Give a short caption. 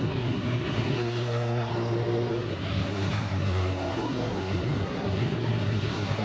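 Several supersport motorcycles with open exhausts running at low revs, riding slowly in a group. Their engines overlap in a steady drone.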